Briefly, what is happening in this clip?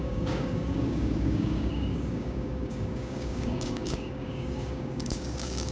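Stick (arc) welder starting a weld on a steel angle bracket.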